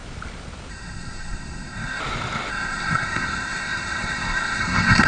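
Water rushing around an inflatable packraft running shallow river rapids, growing louder about two seconds in. A single sharp knock near the end.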